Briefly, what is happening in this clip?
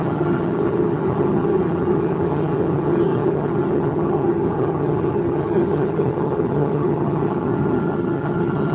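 Inside a car cruising on a motorway: steady road and engine drone.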